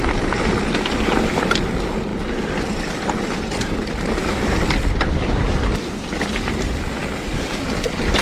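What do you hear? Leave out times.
Mountain bike riding along a dirt trail: wind buffeting the microphone over the rumble of the tyres, with frequent sharp clicks and knocks from the bike.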